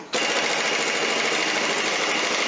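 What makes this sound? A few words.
impact wrench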